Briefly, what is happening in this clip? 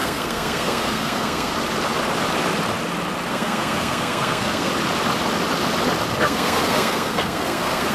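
Water rushing and splashing along the side of a moving boat as dolphins surface beside the hull, with wind buffeting the microphone.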